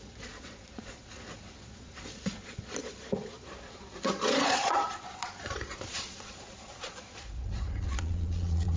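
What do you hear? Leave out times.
Wet cleaning-powder paste squished and crumbled by hand, giving irregular short squelches and crunches, a few with a brief airy squeak.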